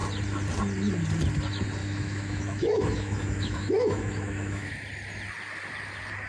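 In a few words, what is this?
dog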